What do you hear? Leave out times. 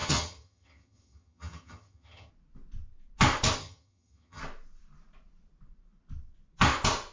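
Pneumatic nail gun firing nails into wooden window trim.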